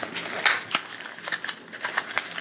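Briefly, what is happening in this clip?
Small cardboard blind-box pack being torn open by hand: irregular rips, crackles and taps of card and packaging being handled.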